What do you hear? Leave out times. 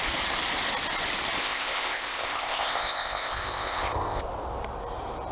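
Steady rushing of flowing water, as from a stream.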